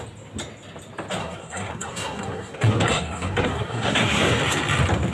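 Scattered clicks and small knocks from objects being handled, then a sharp knock about two and a half seconds in followed by denser scraping and rattling that stops near the end.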